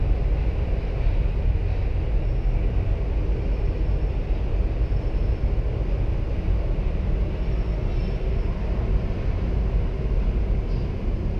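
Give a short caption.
Steady low rumble inside a moving gondola cable car cabin as it rides along its cable.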